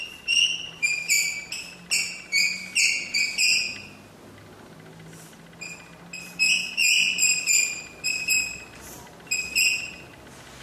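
Chalk squeaking on a blackboard in short, high strokes as words are written: two runs of squeaks with a short pause between them, one run for each word.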